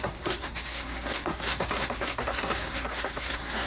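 A paper towel dabbed and pressed onto wet watercolour paper to lift paint out of the sky wash: faint, irregular soft taps and crinkles.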